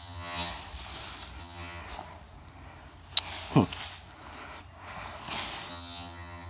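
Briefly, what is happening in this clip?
Dry grass clippings rustling in bursts as a hand rakes through a pile, over a steady high insect trill.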